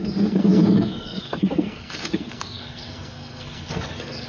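A wheel-less mountain bike being handled and lifted. There is a knock at the start, a low scuffing in the first second, then a few light clanks, with small birds chirping in the background.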